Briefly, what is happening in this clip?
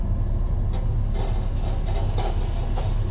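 Log loader's diesel engine running steadily, heard from inside the cab, with scattered knocks and clunks as logs are handled onto the truck.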